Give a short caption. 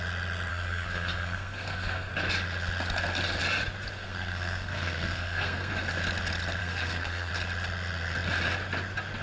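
Link-Belt tracked excavator's diesel engine running with a steady drone while it pulls down a wooden house, with a few sharp cracks and crashes of breaking timber and debris.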